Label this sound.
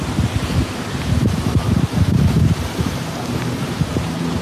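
microphone noise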